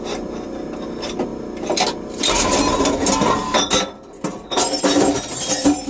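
Envipco CF1500G reverse vending machine handling a glass bottle: a steady machine hum, then from about two seconds in loud clattering and clinking of glass with sharp knocks.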